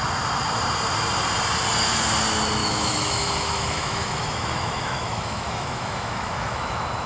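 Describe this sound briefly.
Radio-controlled model Extra aerobatic airplane in flight.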